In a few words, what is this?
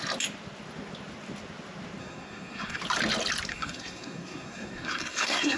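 water splashing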